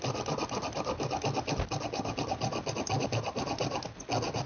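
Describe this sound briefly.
Hand hacksaw cutting into a block of wood with rapid back-and-forth strokes, the blade rasping through the grain. The sawing comes in several runs with brief pauses.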